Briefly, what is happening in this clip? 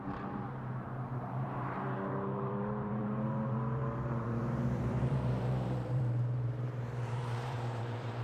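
Track cars' exhausts as they run one after another through a corner, the engine notes dropping off and rising again, with more than one car heard at once at times.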